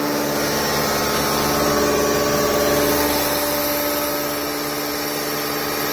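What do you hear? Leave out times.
Model 198 hammer mill running with a steady hum while grinding hemp hurd through a 4 mm screen.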